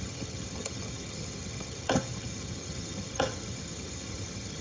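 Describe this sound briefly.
A handful of sharp taps on the iPad's touchscreen.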